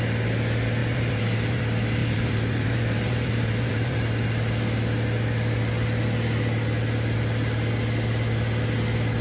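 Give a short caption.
Cessna 182 Skylane's piston engine and propeller running at a steady cruise, heard from inside the cabin as an unchanging deep drone with a fainter higher hum over a rush of noise.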